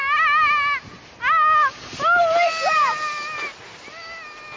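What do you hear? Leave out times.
A child's high-pitched squeals and wordless yells while sledding downhill. First comes one long wavering squeal.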